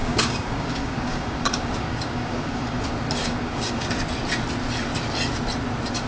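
A metal spoon stirring in a stainless sauté pan, giving scattered light clicks against the pan as butter is worked into the pea and white-wine sauce to melt and emulsify. A steady low hum runs underneath.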